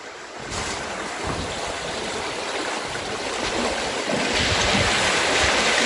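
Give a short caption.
Water rushing through a concrete outflow canal below a reservoir dam.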